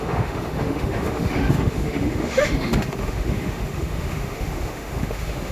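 Steady low rumble of road and engine noise inside a moving vehicle's cabin, with faint talk underneath and a woman's voice starting near the end.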